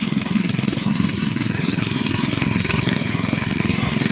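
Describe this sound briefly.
Walk-behind power tiller's engine running under load as it puddles a flooded paddy field, getting steadily louder as the machine comes close.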